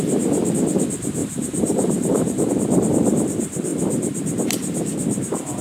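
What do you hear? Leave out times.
Insects trilling steadily and high over wind buffeting the microphone outdoors.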